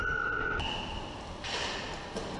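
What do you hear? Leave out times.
Roller hockey play heard up close: a steady rumble of inline skate wheels rolling on the rink floor, broken by many sharp clacks of sticks and puck and thuds against the boards.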